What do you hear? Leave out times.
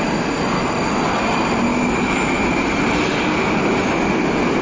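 Moskva 2020 metro train pulling out of the station and running off into the tunnel.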